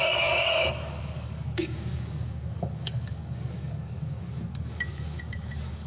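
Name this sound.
steam wand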